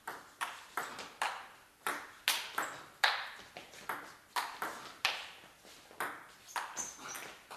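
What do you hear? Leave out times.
A long table tennis rally.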